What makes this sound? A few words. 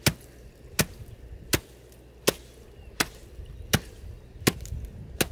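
chopping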